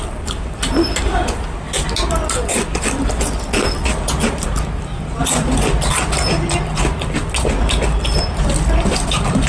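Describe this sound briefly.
Close-miked eating sounds of someone eating rice and curries by hand: wet chewing, lip smacks and irregular sharp mouth clicks.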